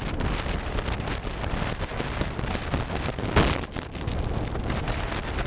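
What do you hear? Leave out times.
Wind buffeting the microphone over the steady road and engine noise of a vehicle travelling at speed.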